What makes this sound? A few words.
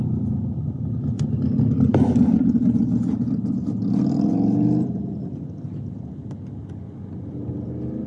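car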